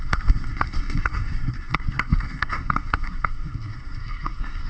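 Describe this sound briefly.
Mountain bike riding a bumpy dirt singletrack: a steady low rumble of tyres and wind under a constant, irregular rattle of clicks and knocks from the bike.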